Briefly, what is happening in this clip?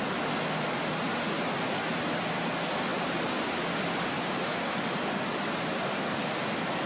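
Floodwater rushing and churning in a swollen river.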